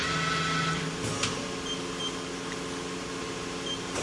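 Tool turret of a Mori Seiki NLX-2500SY CNC turning center indexing between stations. A brief motor whine as it rotates, and sharp clunks as it locks, near the start, about one and a half seconds in, and near the end, over the machine's steady hum.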